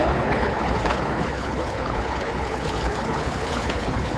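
Steady rushing, rumbling noise like wind on the microphone, with a faint steady tone held underneath.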